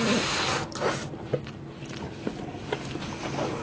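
A breathy, snorting laugh through the nose for about the first second, then quiet with a few faint clicks.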